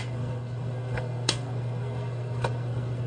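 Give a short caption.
A steady low hum with scattered sharp clicks and clinks of utensils and dishes during kitchen work.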